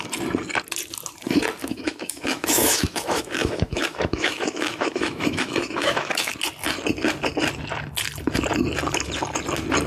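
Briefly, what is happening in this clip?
Close-miked chewing of a person eating braised red sea bream with rice, full of small wet mouth clicks and bites.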